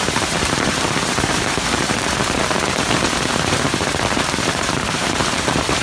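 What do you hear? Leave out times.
Heavy typhoon rain falling on a wet, puddled road and pavement: a dense, steady hiss.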